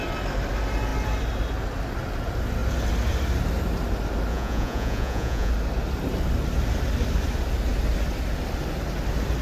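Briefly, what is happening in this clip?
Traffic moving through a flooded road.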